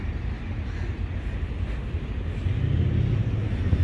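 City street traffic: a steady low rumble, swelling near the end as a car draws close and passes.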